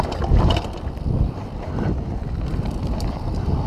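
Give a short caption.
Downhill mountain bike ridden fast over a dirt trail: tyres rolling on dirt and the bike rattling with frequent clicks and knocks over bumps, under steady wind buffeting the microphone.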